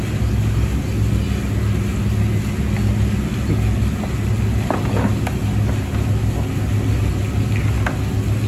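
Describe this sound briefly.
Steady low rumble.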